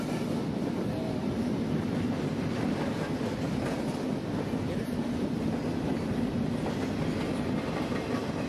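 Freight train rolling past, a steady noise of many wheels running on the rails.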